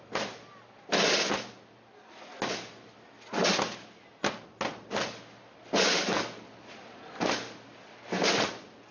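Snare drum played as a slow processional march beat: short rolls alternating with single sharp strokes, the pattern repeating about every two seconds.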